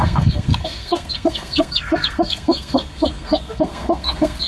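A newly hatched chick peeping steadily, about three short falling peeps a second, with the broody hen answering in low clucks at the same pace.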